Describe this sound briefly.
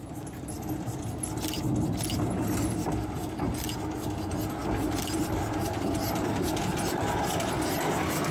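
Narrow-gauge steam locomotive passing close by.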